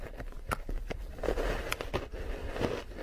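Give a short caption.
Block ice coated in matcha powder being bitten and crunched, close-miked.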